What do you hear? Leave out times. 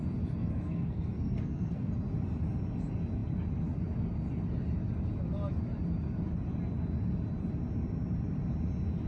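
Steady airliner cabin noise on final approach: the rumble of the jet engines and airflow heard from inside the cabin, with a faint thin high tone above it.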